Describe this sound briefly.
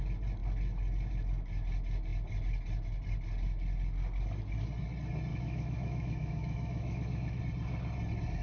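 Exhaust of a stock Ford 460 big-block V8 breathing through Hedman headers and dual 2½-inch pipes with Thrush Welded mufflers, heard from under the truck as it drives, with tyre and road noise.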